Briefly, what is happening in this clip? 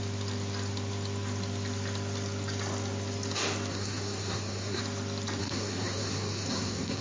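Aquarium air pump humming steadily, with faint bubbling and ticking from the air-driven sponge filter.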